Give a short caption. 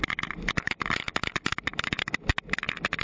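Unpowered gravity luge cart rolling fast down a paved track: a continuous rumble of its wheels on the surface with a dense, irregular rattling and clattering from the cart.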